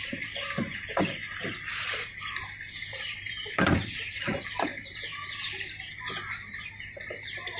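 A few sharp knocks, the loudest about three and a half seconds in, over faint outdoor ambience with small birds chirping in the distance.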